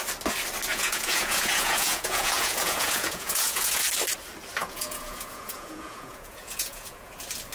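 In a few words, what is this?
flatbread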